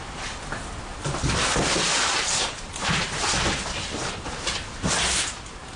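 Large cardboard shipping box and its foam packing being handled: several rustling, scraping bursts. The longest comes a bit under one and a half seconds in, followed by shorter ones.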